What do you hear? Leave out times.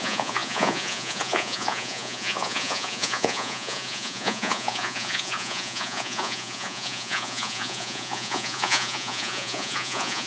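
Battered shirako (cod milt) deep-frying in a fryer full of hot oil.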